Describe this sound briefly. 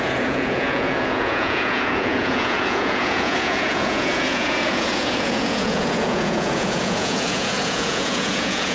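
An Airbus A350's Rolls-Royce Trent XWB turbofans on final approach, passing low overhead: a loud, steady jet roar.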